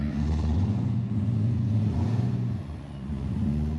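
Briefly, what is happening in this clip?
Big diesel engines of tracked armoured vehicles on Leopard tank hulls, running and being revved again and again. The engine pitch rises and falls many times.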